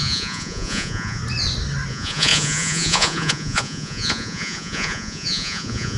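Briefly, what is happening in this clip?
Birds calling with short, repeated falling chirps, over a faint low hum, with a few sharp clicks.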